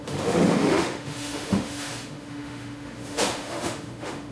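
Scissors slitting the packing tape along the seam of a cardboard shipping box: irregular scraping, tearing rasps of tape and cardboard, with a sharp click a little under two seconds in.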